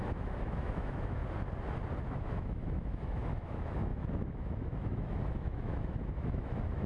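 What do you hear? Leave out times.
Steady wind rush on the microphone of a camera mounted on a motorcycle moving at road speed, mixed with the bike's running and road noise.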